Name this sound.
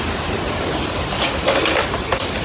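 doll handling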